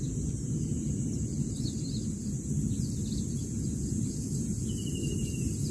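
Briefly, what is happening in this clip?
Jungle bush quail calling.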